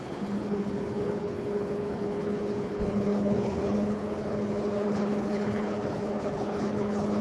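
A tanker truck's engine running steadily at constant speed, a steady hum that comes in about half a second in, over a constant noisy rush.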